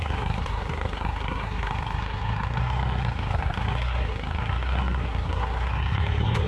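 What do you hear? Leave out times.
Land Rover 110 County's V8 engine running at low revs while crawling up a steep rutted off-road climb.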